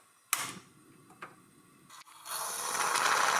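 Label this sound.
moka pot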